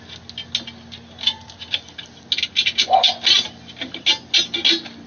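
A screwdriver clicking and scraping against the steel bottom return spring and brake shoes of a drum brake, a quick irregular run of sharp metal clicks that starts about halfway through.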